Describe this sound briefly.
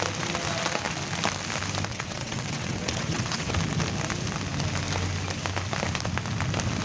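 Steady rain falling on large broad leaves: a hiss full of fine drop ticks.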